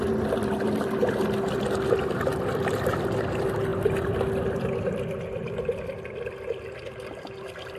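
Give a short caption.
Small solar-powered electric water pump running submerged in a bucket, churning and splashing the water with a steady hum.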